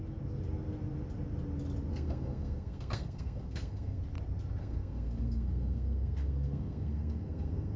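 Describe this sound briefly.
Inside a Seibu route bus under way: the engine and drivetrain run with a low rumble and a whine that rises and falls in pitch as the bus speeds up and slows, with scattered rattles and a couple of short hissing bursts.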